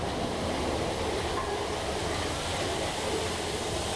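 Big Thunder Mountain Railroad mine-train roller coaster running on its track, heard from on board: a steady, loud rumble of wheels and rushing air.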